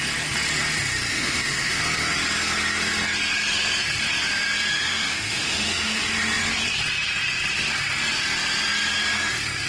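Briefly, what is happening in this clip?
Quad bike engine running under throttle.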